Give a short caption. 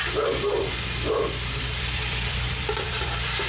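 Ground-turkey patties and diced potatoes sizzling on a Blackstone steel flat-top griddle. Metal spatulas scrape and tap on the griddle surface at intervals as the patties are flipped and the potatoes turned, over a steady low hum.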